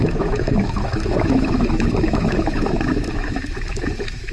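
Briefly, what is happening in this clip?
Water heard through a camera held underwater while snorkeling: a steady low rumble with gurgling and scattered faint clicks.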